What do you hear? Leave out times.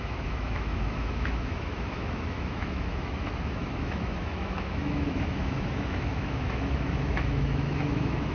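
Steady low rumble of an elevated rail station's ambience, with a few faint ticks.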